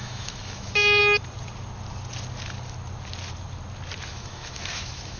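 Metal detector giving one short, steady beep about a second in as its search coil passes over the dug hole, signalling a metal target.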